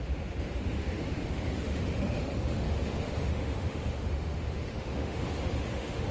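Sea waves washing and breaking against the concrete blocks of a breakwater, a steady rushing surf, with wind rumbling low on the microphone.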